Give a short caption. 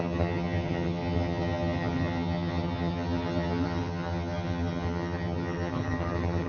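Farmall Cub's small four-cylinder flathead engine running steadily as the tractor is driven at low speed.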